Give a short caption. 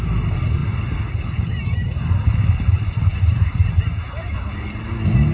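Rally car engines rumbling.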